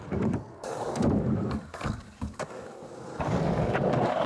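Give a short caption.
Skateboard wheels rolling over rough, worn asphalt and concrete, with sharp clacks of the board popping and landing.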